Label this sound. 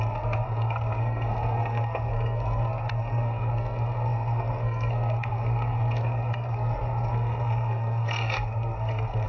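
wind noise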